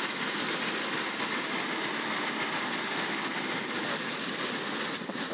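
Small single-cylinder Robin petrol engine on a one-bagger concrete mixer running steadily.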